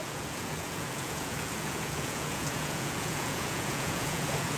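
Steady rain falling, a dense even hiss that slowly grows louder.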